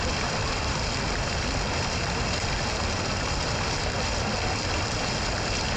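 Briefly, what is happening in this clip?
Fountain water splashing steadily into a stone basin, an unbroken rushing and spattering with no pauses.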